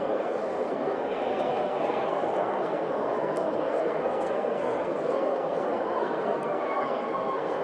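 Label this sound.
curling stone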